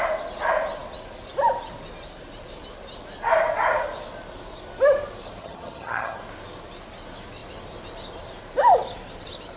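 A dog barking off and on: single barks and short pairs, with gaps of one to three seconds between them.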